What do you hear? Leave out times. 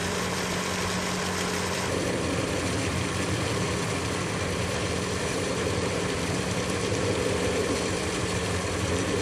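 Steady low mechanical hum, like an engine running at idle, with a constant low tone under it.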